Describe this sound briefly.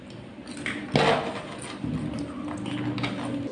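Close-miked eating sounds of a person eating fried rice by hand: soft chewing and small wet mouth clicks.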